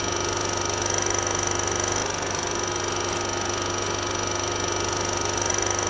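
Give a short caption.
Thermoacoustic Stirling engine running.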